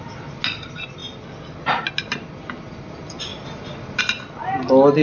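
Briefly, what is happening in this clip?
Metal spoon clinking against a ceramic bowl while scooping food.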